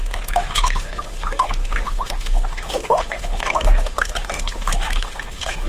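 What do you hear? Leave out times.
Running water: a steady, dense rush of many small splashes over a constant low rumble.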